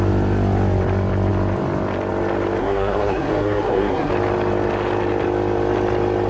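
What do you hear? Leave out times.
Polaris RZR side-by-side engine running close by.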